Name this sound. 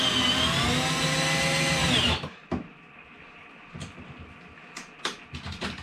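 power drill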